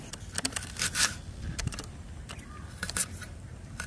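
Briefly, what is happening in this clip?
Knife blade scraping and cutting the dry, papery skin off small red onions held in the hand.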